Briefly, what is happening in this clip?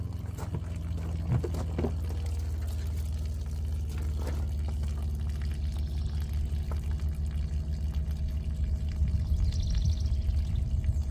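Water from a garden hose running into a pop-up camper's fresh-water tank through its side fill inlet.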